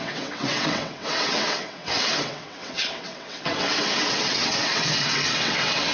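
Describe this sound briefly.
Straightedge scraping over fresh cement render on a wall, levelling it. Repeated rough scraping strokes with short pauses between them, and a few sharp knocks of the rule against the wall.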